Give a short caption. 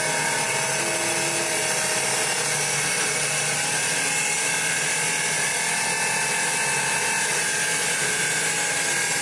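Old 14-inch abrasive chop saw grinding through steel in a long, slow cut.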